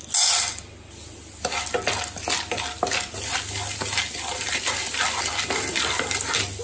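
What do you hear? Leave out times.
Dal frying in hot oil in a pan.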